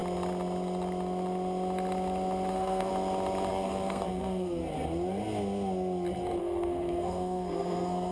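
Fiat Seicento Sporting's 1.2-litre eight-valve four-cylinder engine heard from inside the cabin, running hard at steady revs. About halfway through, the revs dip briefly and climb back, then hold steady again.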